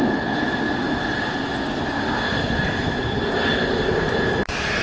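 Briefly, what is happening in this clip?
Mitsubishi F-2's single F110 turbofan rumbling as the fighter climbs away after an afterburner takeoff.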